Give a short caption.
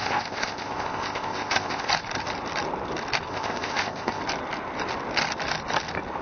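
Steady wind noise on the action camera's microphone while riding a bicycle, mixed with passing road traffic, with frequent short knocks and rattles as the bike runs over the path.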